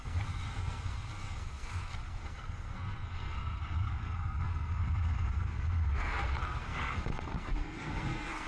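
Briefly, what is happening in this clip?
Wind rushing and buffeting over a rider-mounted action camera's microphone during a kite-foil ride, over a steady hiss of water, with low rumbles at times.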